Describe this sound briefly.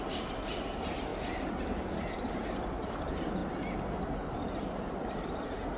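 Western gray squirrel giving its alarm call.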